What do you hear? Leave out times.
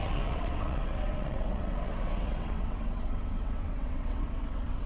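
Loud, steady engine noise on an airport apron.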